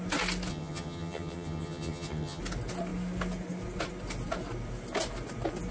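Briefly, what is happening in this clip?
Aluminium foil takeout tray and its foil lid handled and pressed shut, giving a series of sharp crinkles and clicks.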